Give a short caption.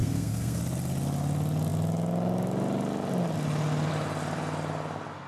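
Corvette C3 V8 engine idling.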